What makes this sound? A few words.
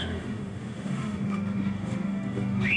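cockatiel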